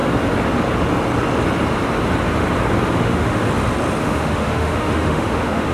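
Steady, even rumble of airport and road traffic, jet airliners taxiing mixed with passing vehicles, with no single sound standing out.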